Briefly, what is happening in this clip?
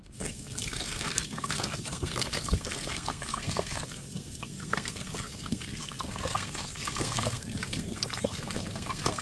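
Tap water running steadily onto a whole mackerel and into a stainless steel bowl in a sink as hands rinse and rub the fish, with small splashes and clicks.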